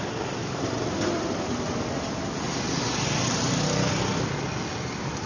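Street traffic: vehicle engines running steadily, with one vehicle growing louder as it passes about three to four seconds in.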